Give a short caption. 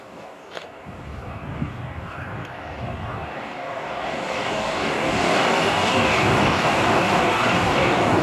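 A train passes out of sight.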